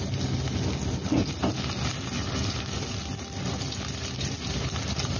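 Garlic sizzling as it sautés in hot oil in a stainless steel pot: a steady crackling hiss.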